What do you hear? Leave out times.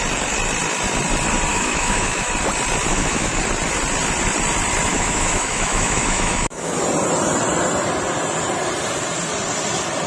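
Oxy-acetylene torch burning with a loud, steady hiss, heating a tapered roller bearing so that it expands and slips off its shaft.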